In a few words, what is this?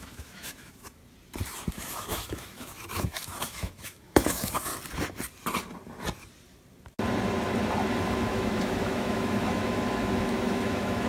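packaging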